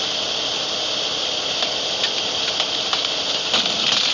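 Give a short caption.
Century 1140 rotator wrecker's engine and hydraulics running steadily while the boom lowers a loaded tanker trailer onto a car.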